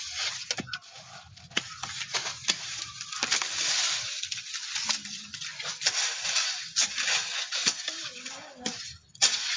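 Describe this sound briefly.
Small hand digging tool chopping and scraping into soil at the base of a taro plant, working the corm loose: irregular sharp knocks and scrapes, one after another.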